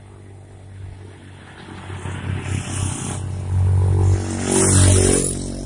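Two small motor scooters climbing a steep grade and passing close by one after the other. Their engines grow steadily louder, peak about four and then five seconds in, and fade as they go on.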